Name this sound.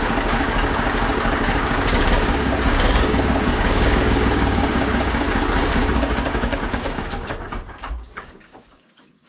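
tractor engine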